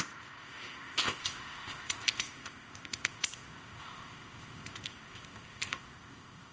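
Sharp, irregular metallic clicks and clinks of small chainsaw clutch parts being handled and fitted, as the chain sprocket of a Stihl 026 goes back onto the crankshaft against the clutch drum.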